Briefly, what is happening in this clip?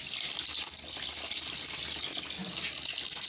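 A steady stream of water poured onto shredded editan leaves in a plastic colander, splashing and draining through as the leaves are rinsed.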